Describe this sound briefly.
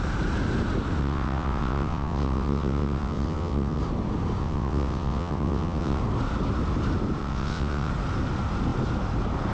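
Steady road noise from a car driving at speed: tyres on asphalt and wind rushing over the GoPro's microphone, with no change in speed.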